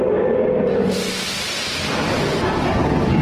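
Roller coaster train running through a dark show-building section, with a steady rumble. A loud hiss bursts in suddenly about half a second in, lasts about a second and a half, then fades.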